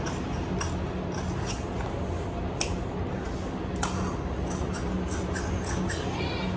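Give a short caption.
Large tailor's shears cutting through fabric along a chalk line: repeated, irregular snips as the blades close and slide through the cloth, with a faint steady hum underneath.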